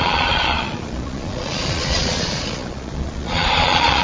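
Three faint, slow breaths, each a soft rush of air lasting about a second: deliberate deep yoga breathing.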